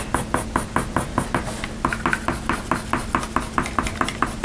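Coloured pencil drawn in short, quick strokes across paper, faint, about five strokes a second.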